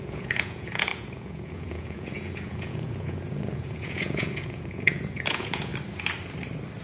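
Cats crunching dry kibble from a plastic tray, short sharp crunches about a second in and again in a cluster from about four seconds on, over a steady low purr.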